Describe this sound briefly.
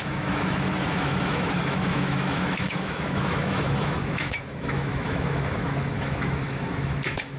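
Pneumatic upholstery staple gun firing staples through sofa fabric.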